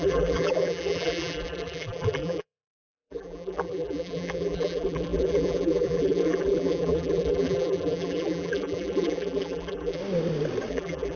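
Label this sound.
scuba bubbles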